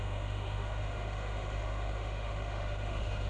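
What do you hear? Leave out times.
Massey Ferguson 260 tractor's three-cylinder diesel engine running steadily under load as it pulls a five-tine chisel plough through dry soil.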